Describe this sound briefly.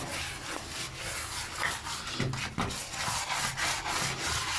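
A soapy sponge scrubbing glazed floor tiles and grout lines: a continuous, irregular rubbing.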